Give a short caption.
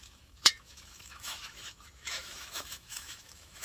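Small handling sounds of a camping gas stove and its Campingaz canister: scattered sharp clicks and metal clinks, a few of them louder, with soft rustling in between.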